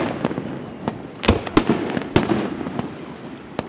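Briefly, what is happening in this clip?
Aerial firework shells bursting: more than twenty sharp bangs, irregularly spaced and sometimes two or three in quick succession, each trailing off in an echoing tail.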